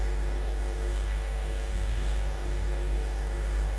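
Steady electrical mains hum with a long ladder of overtones, plus a thin high whine, carried on the recording's microphone chain.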